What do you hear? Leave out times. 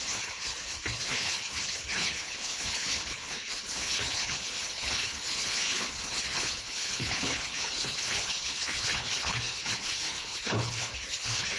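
A thin plastic glove crinkling and rustling as a hand kneads raw pork ribs and garlic in a plastic bowl, with occasional knocks of the meat against the bowl.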